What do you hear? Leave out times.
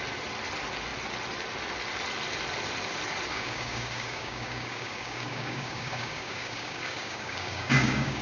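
Shredded cabbage and carrots sizzling as they stir-fry in a hot pan, a steady hiss.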